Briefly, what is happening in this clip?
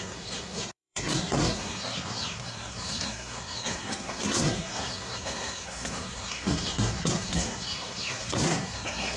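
Steel cleaver chopping vegetables on a wooden chopping block, with sharp knocks.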